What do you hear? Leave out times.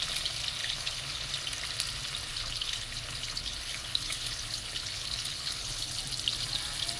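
Sliced bitter gourd frying in hot oil in a karahi: a steady sizzle with fine crackles as more slices are dropped in by hand.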